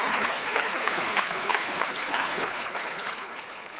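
Audience applauding, dense clapping that fades away over the last second.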